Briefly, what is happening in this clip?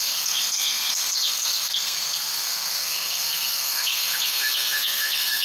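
Dusk chorus of insects, a steady high-pitched trilling. Short falling bird chirps and runs of quick ticking calls come in over it now and then.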